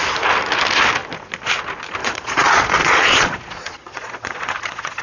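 Pink butcher paper being pulled off a roll dispenser with a rustling slide, then ripped off the roll with a loud tear about two and a half seconds in, followed by lighter paper rustling as the sheet is spread flat.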